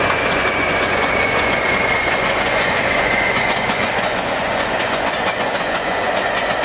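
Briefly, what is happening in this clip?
A pair of BR Class 14 diesel-hydraulic locomotives with Paxman Ventura engines working a coach train as it approaches and passes.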